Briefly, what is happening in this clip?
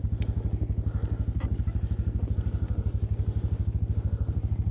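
Polaris RZR side-by-side's engine idling with a steady, rapid, even pulsing, with scattered crunches and clicks of fat-bike tyres on packed snow.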